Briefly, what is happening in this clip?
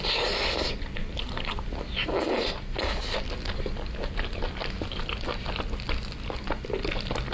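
Biting and chewing of sauce-coated chicken drumsticks, wet mouth sounds and meat pulling apart, with several louder bites spread through.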